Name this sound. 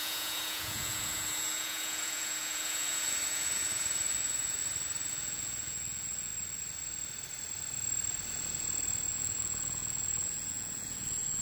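drill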